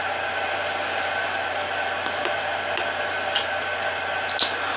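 Cooling fan of a Phottix Indra 500 TTL studio monolight running with a steady whir and a constant high tone. It has cut on after a single test flash, which the owner thinks needs a firmware fix. A few sharp clicks sound over it in the second half, the loudest near the end.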